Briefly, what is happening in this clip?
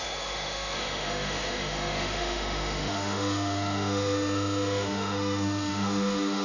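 Festool cordless insulation saw running on a guide rail and cutting through foil-faced PIR insulation board: a steady, loud, whining drone.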